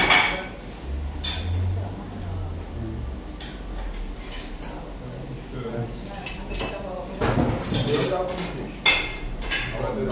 soundmap: köln/ nrw
mittagszeit in der gastronomie zikade, geräusche von geschirr, besteck, gesprächsfetzen, hintergrundmusik
project: social ambiences/ listen to the people - in & outdoor nearfield recordings
kurfuerstenstr, zikade, June 2008